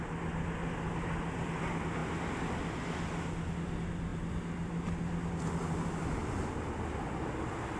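A fishing boat's engine running with a steady hum over the rush of breaking surf and wind; the engine note stops about five and a half seconds in.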